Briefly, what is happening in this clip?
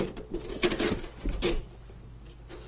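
A carving tool shaving and scraping the skin of a pumpkin in short, scratchy strokes, in several bursts with brief pauses, thinning the rind to work a little deeper into the pumpkin.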